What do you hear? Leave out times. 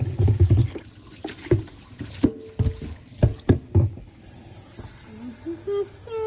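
Kitchen tap running into a plastic pitcher in a stainless steel sink, filling it with water.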